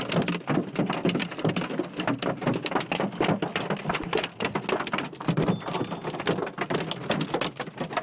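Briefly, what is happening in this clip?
Heavy hail hammering a car, a dense, loud clatter of hard hailstone impacts.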